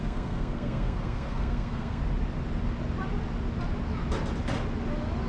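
Steady low rumble and constant hum of a cruise ship's engines and thrusters as it manoeuvres, with two quick clicks a little after four seconds in.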